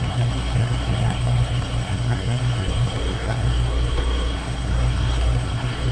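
A steady low hum with a faint high whine above it, and a few faint ticks scattered through.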